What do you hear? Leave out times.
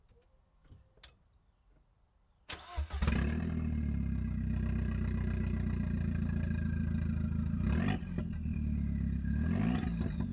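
A 2002 VW Passat 1.8T's turbocharged four-cylinder engine.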